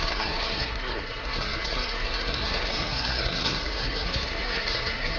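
Rally car's engine heard from inside the cabin, running flat out at steady high revs with its note holding level, over loud tyre and road noise from the dirt road.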